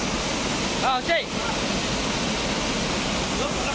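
Small waterfall pouring over rock, a steady rush of water. A brief vocal call cuts in about a second in.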